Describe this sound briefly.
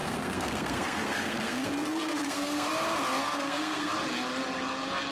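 Turbocharged Chevrolet Caravan drag car's engine running loud, its pitch falling and rising with the revs, broken by abrupt changes.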